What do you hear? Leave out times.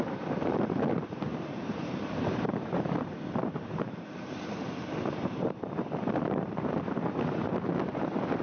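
Wind buffeting a phone microphone on a moving motorcycle, with the motorcycle's engine running under the rush of air.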